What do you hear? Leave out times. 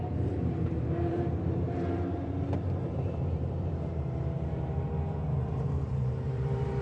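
Several dirt-track stock cars racing around the oval, their engines revving.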